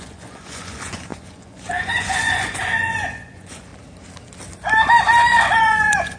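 A rooster crowing twice, the second crow louder than the first.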